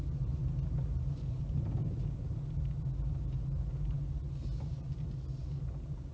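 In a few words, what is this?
car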